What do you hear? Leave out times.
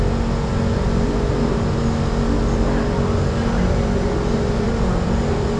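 Singapore Circle Line MRT train standing at a station with its doors open: a steady hum of the train's running equipment and air-conditioning.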